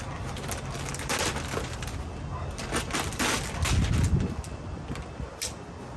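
Plastic wrapping crinkling and crackling in several short bursts as a plastic-wrapped dual electric fan shroud is lifted and handled, with a dull knock about three and a half seconds in.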